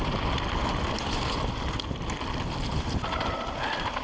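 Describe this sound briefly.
Wind buffeting an action camera's microphone while a hardtail mountain bike rolls fast down a rocky dirt trail, with the rumble of tyres on dirt and stones and many short rattles and knocks from the bike over bumps.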